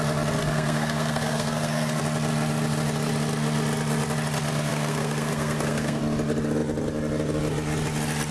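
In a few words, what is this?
snowmobile engine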